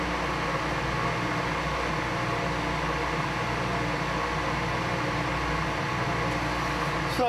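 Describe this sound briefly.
Vertical milling machine running with a steady hum and fixed whine, while its table is cranked along by hand after the finishing pass over a welded steel tool block.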